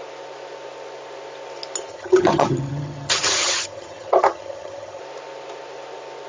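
Aerosol spray can giving one short hiss of about half a second, aimed at a freshly soldered wire splice, about halfway through. Just before it there are a few knocks and clicks, and a second after it two more clicks.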